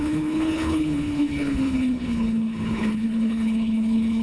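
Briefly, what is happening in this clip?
Onboard sound of a 2005 Suzuki GSX-R600's inline-four engine at racing speed.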